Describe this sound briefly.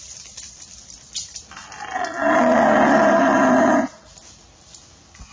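A red deer's rutting roar (berrea).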